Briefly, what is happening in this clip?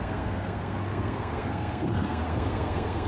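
Steady rush of fast, churning river water pouring out below a concrete spillway.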